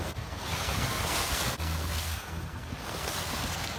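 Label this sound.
boat wake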